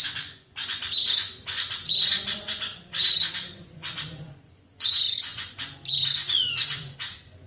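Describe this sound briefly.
Javan grey-throated white-eye (opior Jawa) singing.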